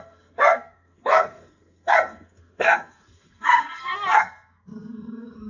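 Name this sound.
dog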